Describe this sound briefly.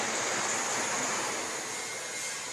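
Pneumatic vacuum feeder running steadily, its blower drawing air through the suction hose with a high hiss.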